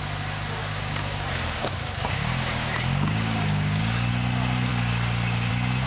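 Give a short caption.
Toyota pickup rock crawler's engine running at low revs while crawling over rock ledges.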